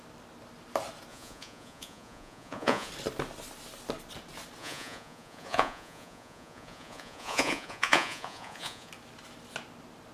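Cardboard product box being opened by hand: flaps, lid and the inner packaging tray rustling, scraping and knocking in irregular bursts, loudest a few times around the middle and later on.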